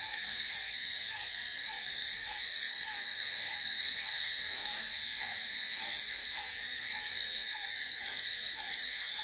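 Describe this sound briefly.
Crickets trilling in a steady, unbroken night chorus.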